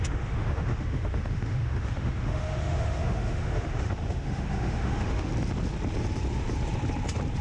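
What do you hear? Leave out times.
Go-kart engine heard onboard during a race, its revs rising and falling through the corners over a loud, steady rumble. There are a few sharp clicks along the way.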